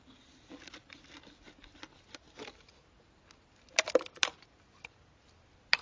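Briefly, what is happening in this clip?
Knife blade scraping and clicking against a freshwater mussel shell as it is pried open, in a few clusters of sharp clicks and knocks.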